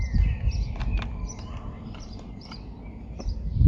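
Small birds chirping repeatedly over a low rumble on the microphone, with a few heavy low thumps near the end.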